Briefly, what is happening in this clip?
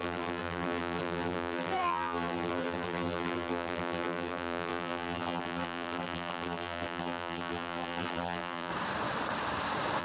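Potomac River current rushing steadily past over rocks, a continuous wash of moving water.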